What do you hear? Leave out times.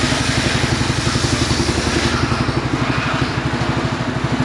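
Homemade circular saw running steadily on its motor while its blade rips lengthwise through firewood logs. A harsh cutting noise comes in over the machine's even drone in several long stretches as each log is pushed through.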